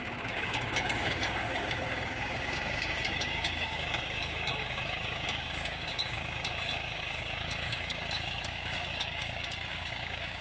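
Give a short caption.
Sonalika tractor's diesel engine running steadily as it pulls a seed drill through dry tilled soil, with scattered light clicks and rattles from the drill's frame and tines.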